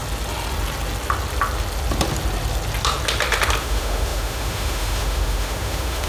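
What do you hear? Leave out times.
Beef and okra frying in a steel wok over a gas burner: a steady sizzle.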